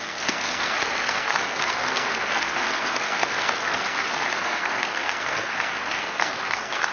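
An audience applauding, a dense steady clapping that swells quickly at the start and dies away near the end.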